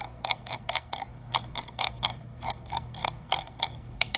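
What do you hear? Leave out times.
Ninjutso Sora wireless gaming mouse's buttons clicking: scattered single clicks and several fast runs of rapid clicks, over a low steady hum.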